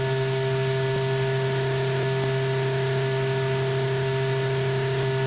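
A steady low hum with several faint steady higher tones over light hiss: the background hum of an old film soundtrack.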